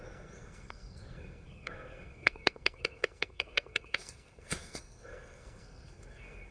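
A quick run of about ten sharp clicks, about six a second, in the middle, then a single click: a person clicking their tongue to coax a miniature horse along. Birds chirp faintly in the background.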